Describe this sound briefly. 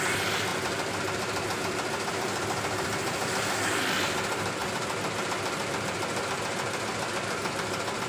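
Engine of a self-propelled power thresher (corn, soybean and rice) running steadily at idle with a knocking beat. A few vehicles pass briefly on the road.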